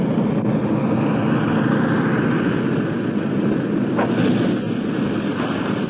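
Twin-engine light plane, a Cessna 310, with its engines running steadily as it touches down on a dirt field. The engine noise drops away suddenly shortly before the end.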